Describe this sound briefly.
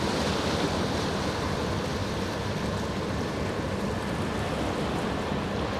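Small waves washing on the shore and wind on the microphone.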